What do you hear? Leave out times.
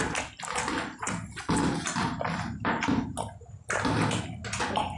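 Eating by hand: fingers mashing and mixing rice with chicken curry on steel plates, wet squishing with many small irregular clicks, mixed with chewing.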